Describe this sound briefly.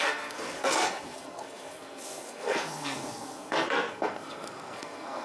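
Steel parts clanking and knocking as a bent steel tiller tube is handled and carried, in irregular metallic knocks.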